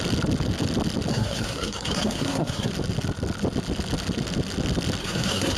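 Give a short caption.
Eglide electric skateboard riding on pavement: a steady rumble and rapid rattle of the wheels over the asphalt, with wind on the microphone.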